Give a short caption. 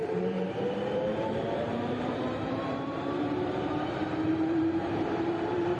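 Siemens VAL 208 NG rubber-tyred automated metro train heard on board, opening with a short steady tone.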